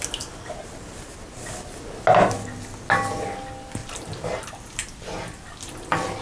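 Canned tomatoes being tipped into a wok and stirred through with a spatula: soft scraping and small clicks, with three louder ringing metallic knocks against the pan about two, three and six seconds in.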